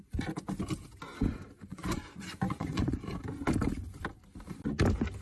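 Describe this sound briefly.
Irregular tapping and scratching on a cardboard box as a cat paws at the edge of a hole and at a stick toy poked through it.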